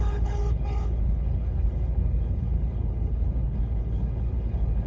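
A vehicle horn tooting a quick string of short beeps in the first second, a greeting between passing truckers, over the steady low drone of a truck cab at highway speed.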